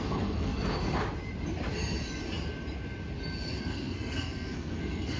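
Freight train boxcars rolling past close by: a loud, steady rumble of steel wheels on rail, with high thin wheel squeals coming and going over it.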